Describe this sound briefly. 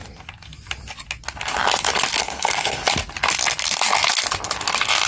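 Clear plastic packaging of an action figure crinkling as it is opened by hand. A few scattered clicks and crackles come first.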